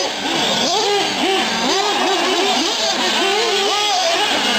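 Several nitro RC cars' small two-stroke glow engines revving up and down over and over, their screaming pitches overlapping as the cars throttle on and off around the track.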